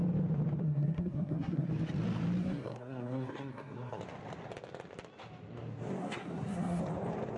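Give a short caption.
Rally car engines revving hard as several cars pass one after another, the pitch rising and falling through gear changes.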